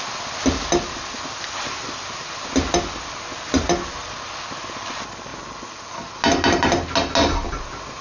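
Rice, chicken and green beans frying in a wok with a steady sizzle while they are stirred with a spatula; the spatula scrapes and knocks against the pan in pairs of strokes, then in a quicker run of strokes about six and a half seconds in.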